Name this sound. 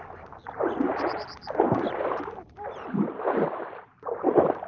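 bison splashing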